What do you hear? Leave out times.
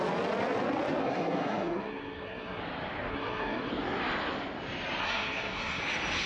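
Twin-engine fighter jets, an F/A-18 Hornet among them, passing low overhead. The jet noise is loud, with a high whine that falls in pitch as a jet goes over.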